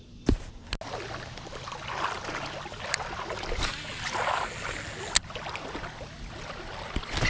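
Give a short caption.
Water sloshing and lapping against a kayak hull.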